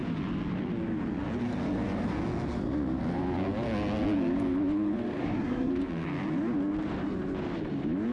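Kawasaki 250cc four-stroke motocross bike engine at race pace, the revs climbing and dropping again and again as the rider works the throttle and gears over the rough track.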